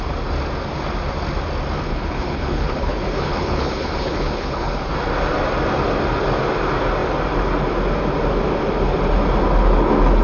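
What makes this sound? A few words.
car wash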